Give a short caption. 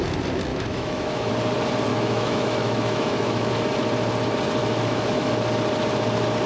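T-class diesel-electric locomotive running under way, heard from the cab: a steady engine note over the noise of wheels on rail.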